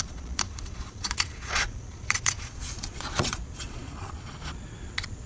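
Scissors snipping waterslide decals out of a decal sheet: a series of about ten short, irregularly spaced snips with light paper rustling.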